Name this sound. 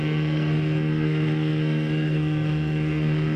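boat engine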